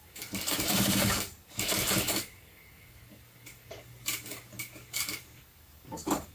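Sewing machine stitching a basting seam at its longest stitch length, in two short bursts about a second and one and a half seconds in, followed by light clicks of fabric and clip handling.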